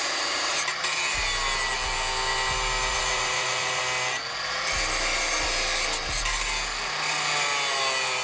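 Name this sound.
angle grinder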